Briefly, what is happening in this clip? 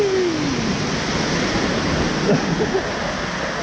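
Steady rushing of a waterfall.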